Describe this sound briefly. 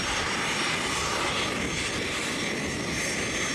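A Bombardier Challenger 350 business jet's turbofan engines running steadily as it taxis.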